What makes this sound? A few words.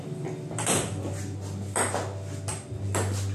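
table tennis ball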